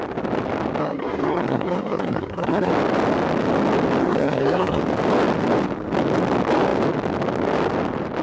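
Heavy wind rush on the camera microphone over the running flat-twin engine and tyres of a BMW R 1200 GS Adventure ridden fast on gravel. The noise dips briefly twice and eases slightly near the end.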